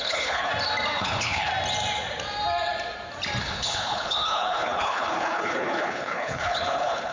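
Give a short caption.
Live basketball game sound in a large gymnasium: the ball bouncing on the hardwood floor amid overlapping shouts and voices from players and benches, with the echo of the hall.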